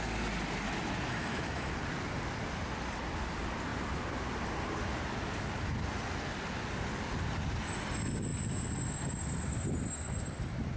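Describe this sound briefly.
Road traffic with a heavy vehicle passing.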